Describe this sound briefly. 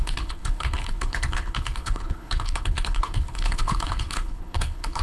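Typing on a computer keyboard.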